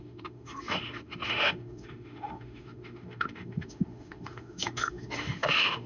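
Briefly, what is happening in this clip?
Scissors cutting through a sheet of patterned scrapbook paper along a curve: a run of short crunchy snips and clicks, with a few louder crunches as the blades close and the page is turned.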